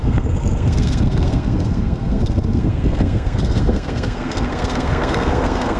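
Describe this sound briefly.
Wind buffeting the microphone, mixed with the rattle and knocks of a mountain bike running fast over a rough dirt track.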